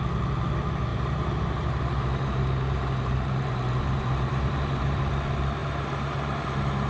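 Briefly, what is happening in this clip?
Kubota M6040SU tractor's diesel engine running steadily under load as it drags a rotary tiller through wet mud.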